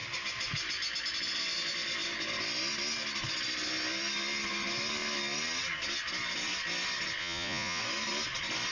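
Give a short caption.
Yamaha DT 50 MX's small two-stroke single-cylinder engine revving up and down repeatedly while riding, over a steady hiss.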